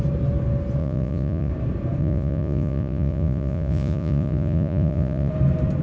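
Tatra KT8D5 articulated tram running, heard from inside: a steady low rumble of wheels and running gear on the rails. Over it is a thin whine that rises slightly in pitch and stops about five and a half seconds in.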